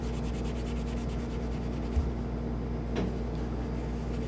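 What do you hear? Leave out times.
Steel wool rubbing back and forth over a gun-blued steel pistol slide, blending in fresh touch-up bluing from a gun blue pen.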